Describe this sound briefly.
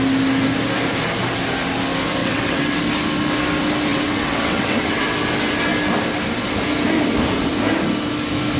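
Husky HyPET 400 PET preform injection molding machine running in production: a loud, steady machine hum with a constant drone and an even wash of mechanical noise.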